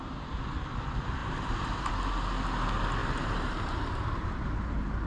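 Wind buffeting the microphone: an uneven low rumble with a steady hiss of outdoor noise over it, a little stronger from about half a second in.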